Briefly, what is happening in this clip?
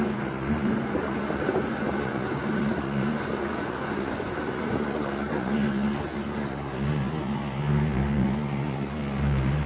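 Bass boat's outboard motor running steadily, a low hum.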